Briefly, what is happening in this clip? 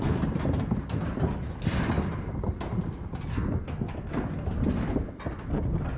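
Trapped hogs crowded in a wire-mesh cage trailer, jostling and shifting so that the metal panels rattle and knock without a break.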